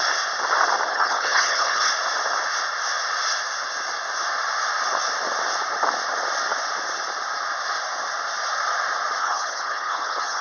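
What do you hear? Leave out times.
Boeing 737-800's CFM56 jet engines at taxi power, a steady hiss without a deep rumble.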